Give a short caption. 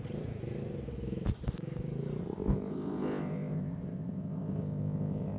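Street traffic: a vehicle engine running steadily.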